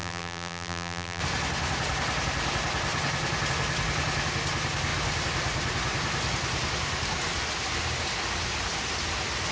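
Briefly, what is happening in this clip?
Steady rainfall, an even hiss of drops falling on surfaces.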